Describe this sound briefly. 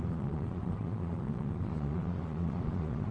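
Steady low rumble of background noise.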